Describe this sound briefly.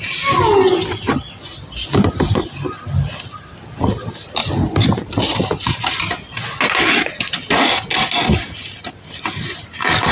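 Sheet of paper rustling and crinkling as it is folded and creased by hand, in irregular bursts.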